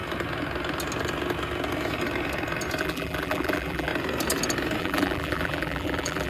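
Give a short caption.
Battery-driven mechanism in the base of a Form S kinetic sculpture running with a steady mechanical whir and rattle as it swings the metal rods.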